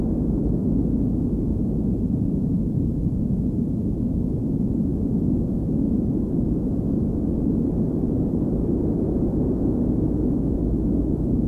Flying over a landscape. Created by Korg Mono/Polys noise-generator. Made for an atmospheric drone shot.